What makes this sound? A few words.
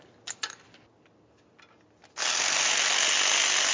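power ratchet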